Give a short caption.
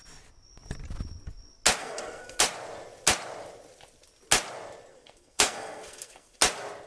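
AR-15 rifle in .223 fired semi-automatically.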